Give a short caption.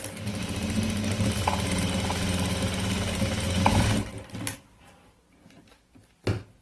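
Sewing machine stitching a seam in two runs.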